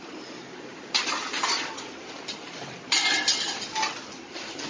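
Metal plates clattering and clinking against each other and being set down, in two bursts about two seconds apart.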